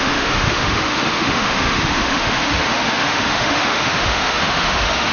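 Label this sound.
waterfall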